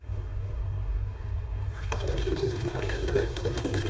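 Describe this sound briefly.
Blended lemon juice poured from a blender jug through a fine mesh sieve into a glass pitcher: a steady stream of liquid splashing and trickling.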